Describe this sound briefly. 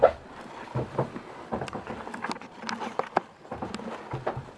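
Irregular knocks, thumps and clicks of someone moving about inside a small sailboat cabin.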